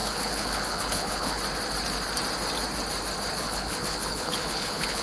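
Crickets chirping in a steady, high, rapidly pulsing trill.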